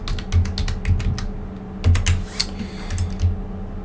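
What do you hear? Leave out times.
Typing on a computer keyboard: irregular keystrokes, sometimes in quick runs and sometimes single, over a steady low hum.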